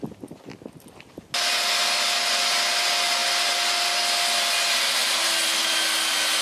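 Electric power sander running steadily on wood, cutting in suddenly about one and a half seconds in. Its motor tone shifts a little near the end.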